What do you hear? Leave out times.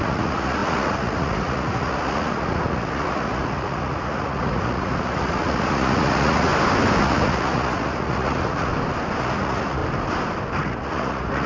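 Airflow rushing over the microphone of a camera mounted under a flying radio-controlled model plane's wing.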